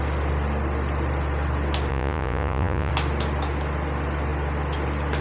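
Steady electrical hum and simmering water from an induction cooker with a pan of cabbage at the boil, with a few light clicks of things being handled.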